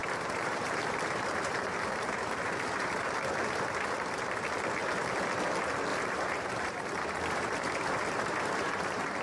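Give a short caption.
A large audience applauding steadily: dense clapping from many hands with no break.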